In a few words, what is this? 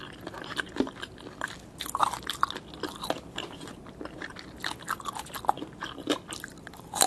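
chewing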